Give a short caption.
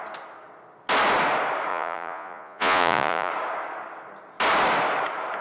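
Twelve gunshots fired one at a time in an indoor concrete shooting range, each ringing on in a long echo.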